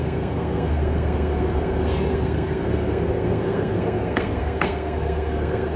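Steady mechanical hum of a factory hall, with a few sharp hammer blows on a wooden packing crate about four seconds in and near the end.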